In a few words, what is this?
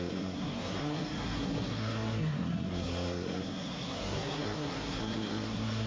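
motorcycle exhaust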